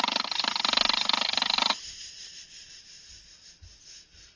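A recording playing back through a voice-changer app's 'Normal' setting: a loud, dense noise with a fast flutter that cuts off abruptly about two seconds in as playback ends, leaving faint background sound.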